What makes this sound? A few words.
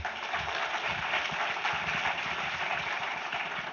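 audience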